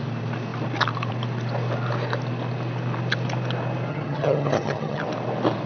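Close-miked eating: chewing with scattered short, sharp mouth clicks and smacks, over a steady low hum that fades out near the end.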